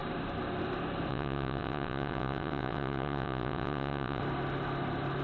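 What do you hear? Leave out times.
CFMOTO 650MT parallel-twin motorcycle engine running steadily at road speed, heard from a camera mounted on the bike.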